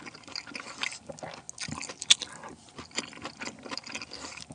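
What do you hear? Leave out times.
Close-miked chewing of a mouthful of tuna-mayo kimbap, with small wet mouth clicks.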